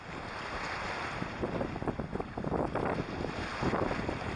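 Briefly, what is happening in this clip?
Small sea waves breaking and washing over a pebble shore, with wind buffeting the microphone.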